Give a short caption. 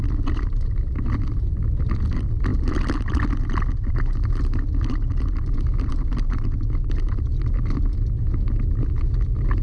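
Cabin sound of a Chevrolet Colorado ZR2 pickup driving a gravel dirt road: a steady low rumble from tyres and drivetrain, with frequent small rattles and knocks as the truck rides over the rough surface.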